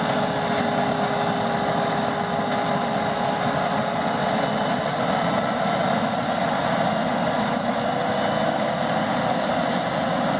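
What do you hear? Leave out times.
Small gas-turbine engine of a radio-controlled CH-53A scale helicopter running on the ground, a steady loud rush with a thin whine.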